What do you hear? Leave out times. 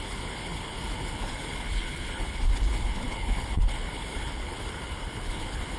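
Ocean surf breaking and washing up the beach, with wind rumbling on the microphone. A single sharp low thump.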